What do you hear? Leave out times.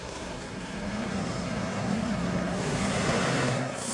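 Small steam locomotive of a sugar-cane field railway standing in steam with a steady hiss and low hum.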